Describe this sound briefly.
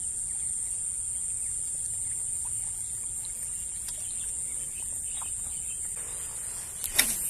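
Steady high-pitched drone of an insect chorus.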